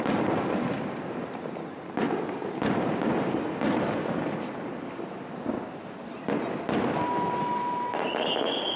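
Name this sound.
fireworks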